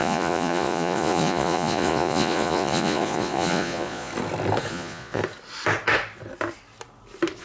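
Plastic salad spinner whirring and rattling as its basket spins, the noise dying away over about five seconds as it slows down. A few sharp knocks follow near the end.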